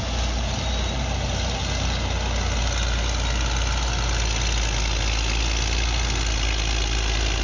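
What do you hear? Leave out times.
Caterpillar D8 bulldozer's diesel engine running steadily under load as its blade pushes a pile of dirt.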